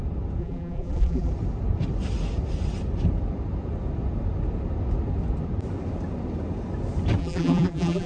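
Steady low rumble of a car driving on a snow-covered road, heard from inside the cabin, with brief hissing swells about one to three seconds in and again near the end.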